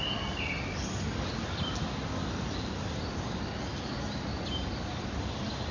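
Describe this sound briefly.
Steady outdoor background noise with faint bird calls.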